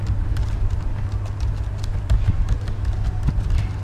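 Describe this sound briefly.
Computer keyboard being typed on, a run of irregular key clicks over a steady low electrical hum.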